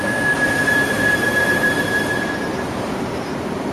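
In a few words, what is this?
machinery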